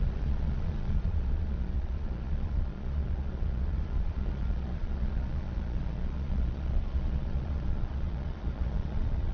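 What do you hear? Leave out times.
Steady low road rumble inside a moving car's cabin: engine and tyres running on a wet highway.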